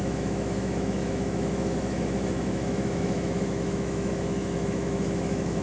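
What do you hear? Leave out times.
Bus's diesel engine running steadily while the bus is under way, heard from inside the passenger saloon: an even drone with steady low tones.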